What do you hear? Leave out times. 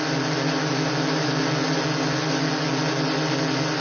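DJI S800 hexacopter's six electric motors and propellers in flight: a steady, loud whirring hum made of several held pitches, picked up by the camera carried on the drone itself.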